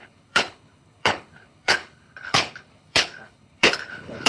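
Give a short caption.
Hand hammer striking a red-hot chainsaw bar on an iron anvil post.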